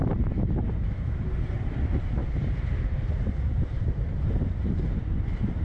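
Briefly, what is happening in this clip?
Heavy wind buffeting on the microphone of an inline skater racing at speed, a steady low rumble, with the rolling of skate wheels on asphalt underneath.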